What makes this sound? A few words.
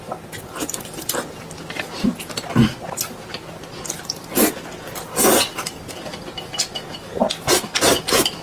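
slurping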